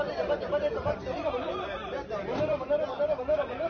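Several men talking over one another at close range: the chatter of traders crowded around a tomato auction, with prices being called out.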